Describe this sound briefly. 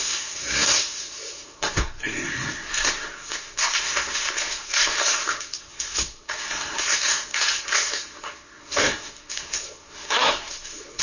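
Cardboard hobby boxes and foil-wrapped trading-card packs handled on a tabletop: an irregular run of sharp knocks, taps and clicks with some rustling as a box is tipped and its packs slide out and are stacked.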